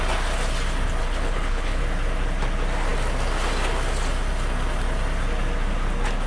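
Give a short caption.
Large truck's diesel engine running steadily at raised speed.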